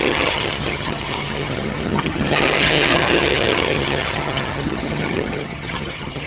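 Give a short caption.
Sea waves washing against a rocky shore.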